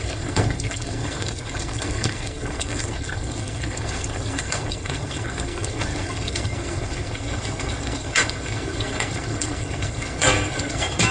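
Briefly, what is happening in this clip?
A metal pot lid clanks as it is lifted off a stainless steel skillet.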